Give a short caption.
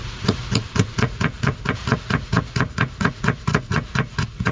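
Small kitchen knife chopping a garlic clove on a paper plate.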